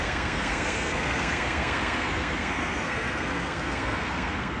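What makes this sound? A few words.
tram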